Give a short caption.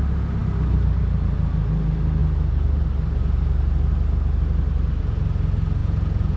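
Hyster forklift engine running steadily as the forklift lifts a heavy steel loader bucket.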